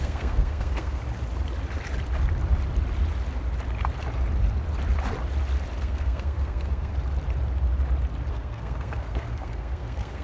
觀音亭海濱公園, Magong City - Waves and tides
Waves and tides, Waterfront Park
Zoom H6 + Rode NT4